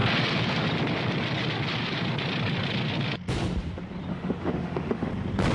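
Battle sounds of artillery guns firing and shells exploding: a dense, continuous din that starts abruptly, with sharp blasts standing out about halfway through and again near the end.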